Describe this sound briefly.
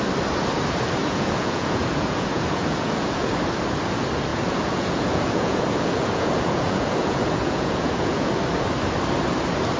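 The fast, silt-laden water of the Seti River rushing through a rock gorge: a steady, unbroken roar of white water.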